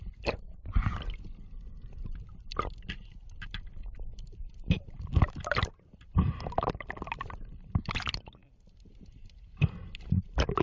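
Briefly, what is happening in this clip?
Knocks, clicks and scrapes with gurgling, heard through an underwater camera, as a diver handles the camera and works among seabed rocks.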